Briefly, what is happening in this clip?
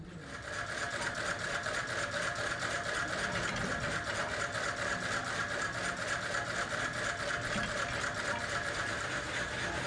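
A small machine running with a steady, rapid mechanical rattle.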